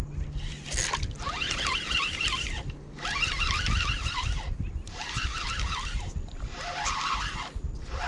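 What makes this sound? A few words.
fishing reel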